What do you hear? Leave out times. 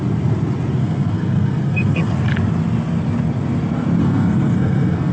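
A motor vehicle engine runs with a steady low rumble.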